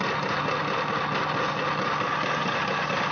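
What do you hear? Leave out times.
Electric meat grinder running with a steady motor hum while grinding potato chips, a dense dry rasping, crunching noise.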